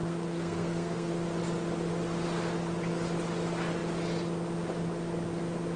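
Steady electrical hum, a low tone with a fainter one above it, over faint hiss, with a few soft faint rustles.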